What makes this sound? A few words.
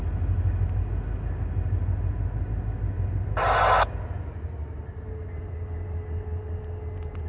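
diesel locomotive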